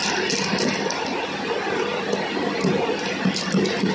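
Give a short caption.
Small precision screwdriver turning tiny screws out of an action camera's metal shield, with light irregular clicks and ticks of metal and plastic being handled, over a faint steady hiss.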